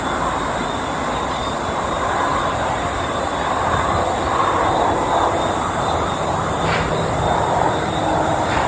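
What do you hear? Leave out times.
Boeing 747-400's jet engines running at taxi power as it turns on the runway.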